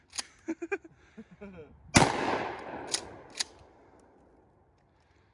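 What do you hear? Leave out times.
Three shots from a Mossberg Shockwave 12-gauge pump-action shotgun firing birdshot.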